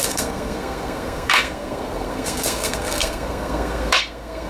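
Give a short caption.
Go stones being set down one by one on a wooden Go board.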